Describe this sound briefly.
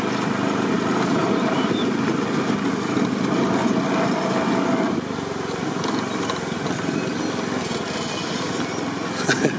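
Small motorbike engine running as it rides along.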